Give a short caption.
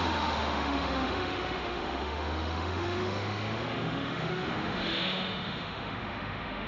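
A vehicle pulling away and gathering speed: a loud rushing noise starts suddenly, with a low motor tone slowly rising in pitch.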